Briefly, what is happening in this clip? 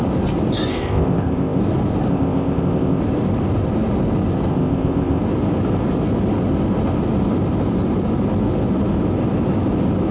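Airbus A320 cabin noise on the landing approach: the jet engines and rushing airflow make a steady, even low rumble.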